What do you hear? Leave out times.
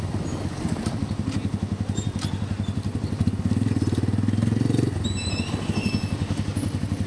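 A small motorcycle engine running steadily at low revs, a fast even putter that carries on without revving up or down.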